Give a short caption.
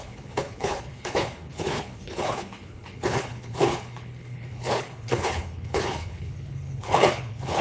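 Fresh coconut meat being grated by scraping a coconut half against the serrated metal blade of a kudkuran, a Filipino coconut-grater stool: short rasping strokes in runs of two to six, with brief pauses between runs.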